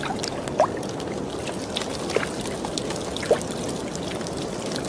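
Shallow meltwater trickling and lapping at a thawing ice edge, with scattered small splashes and drips as a grizzly bear feeds on a frozen fish at the water's surface.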